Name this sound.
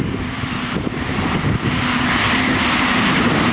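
train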